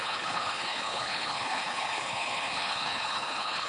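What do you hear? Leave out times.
Electric heat gun running steadily, blowing hot air with a faint motor whine. It is warming the car's ECU to test for a temperature-sensitive ECU fault.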